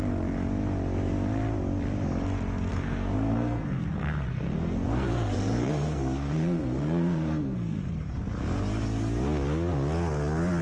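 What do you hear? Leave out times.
Motocross bike engine at race pace, heard from on the bike, revving hard and dropping back again and again as the rider accelerates out of corners and shifts gears over rough dirt.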